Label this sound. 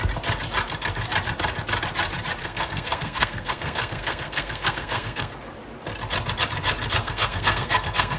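grater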